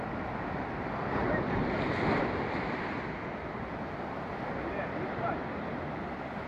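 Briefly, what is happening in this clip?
Surf breaking and washing up the beach, a steady rushing noise.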